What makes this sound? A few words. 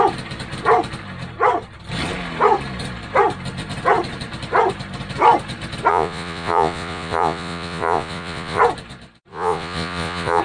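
dog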